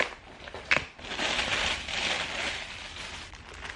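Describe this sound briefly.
Delivery packages being torn open and handled: crinkling plastic and paper wrapping, tearing, and scattered sharp knocks and clicks.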